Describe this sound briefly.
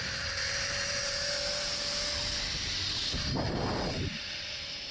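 Zip-line trolley running along the cable at speed, a steady high whir, with wind rumbling on the microphone in gusts.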